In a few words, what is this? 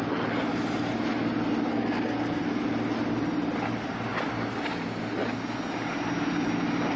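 ship engine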